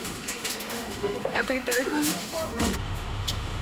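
Voices talking briefly, then after a cut about three seconds in, the steady low rumble of a school bus running, heard from inside the bus.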